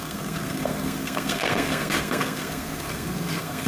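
Tissue paper rustling in a few short bursts as a cat tugs tissues out of a cardboard tissue box, the loudest about one and a half to two seconds in, over a low steady hum.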